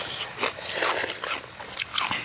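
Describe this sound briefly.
Close-miked mouth sounds of eating a wet, spicy noodle and seafood salad: chewing and lip-smacking, with many short clicks.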